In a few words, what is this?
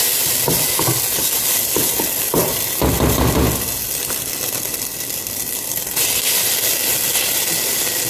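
sizzling pan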